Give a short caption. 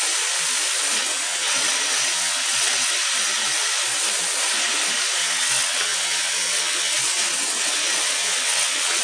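Automatic hinge tapping machine running: a loud, steady, high-pitched mechanical noise with no let-up, and a few faint knocks.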